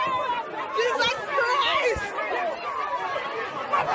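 Several people's voices talking over one another, too jumbled to make out words.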